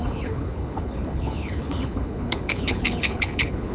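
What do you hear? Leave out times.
Birds in a farmyard chicken flock chirping: a few faint calls.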